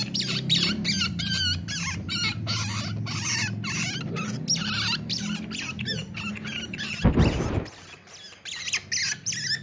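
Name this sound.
otter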